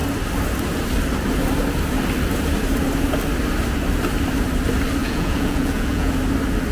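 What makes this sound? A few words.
escalator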